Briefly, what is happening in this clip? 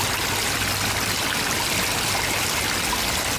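Grey-headed kite calling.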